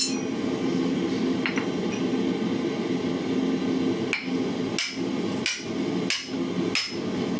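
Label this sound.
hammer on anvil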